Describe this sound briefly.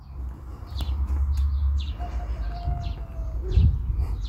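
Wind buffeting the phone's microphone: a steady low rumble.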